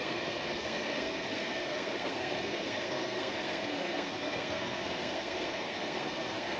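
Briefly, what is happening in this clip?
Steady running noise of an intercity passenger train at speed, heard from the rear of the last coach: wheels rolling on the rails with a continuous rumble and hiss.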